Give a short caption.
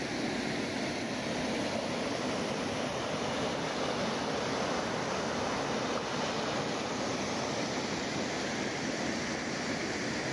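Shallow river rushing over flat rock ledges and small rapids: a loud, steady rush of water.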